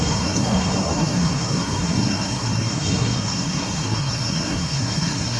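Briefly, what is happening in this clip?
Steady low rumble of road traffic.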